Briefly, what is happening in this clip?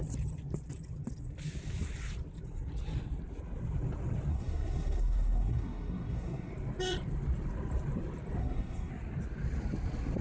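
Car driving, heard from inside the cabin: a steady low rumble of engine and road noise.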